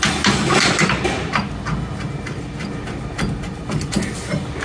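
Light metallic clicks and taps of an aluminium four-piston brake caliper and its mounting bolts being handled and fitted onto a front hub. The clicks come close together in the first couple of seconds, then a few fainter ticks follow.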